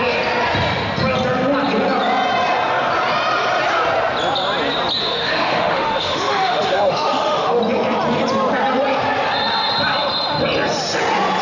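A basketball bouncing on a hardwood gym floor among indistinct voices of players and spectators, echoing in a large hall.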